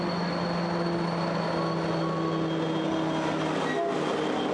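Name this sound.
diesel locomotive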